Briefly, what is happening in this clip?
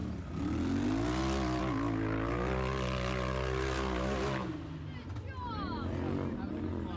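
Side-by-side UTV engines revving hard, their pitch climbing and dropping again and again as the machines accelerate and shift. The first part is heard from inside the cab. After a cut, the rest is heard from the hillside as UTVs race up a dirt hill climb.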